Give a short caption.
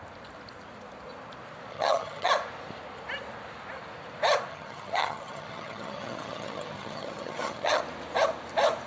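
Striped wild boar piglets squeaking in short, high-pitched calls, mostly in pairs or clusters of two to four, about a dozen in all.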